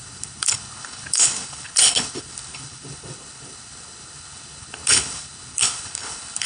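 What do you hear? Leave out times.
Clear slime full of foam beads and glitter being kneaded and stretched by hand.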